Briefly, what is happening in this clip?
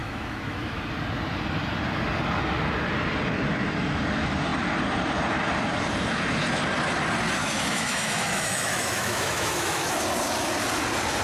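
Boeing 737-800's CFM56-7B turbofan engines on final approach.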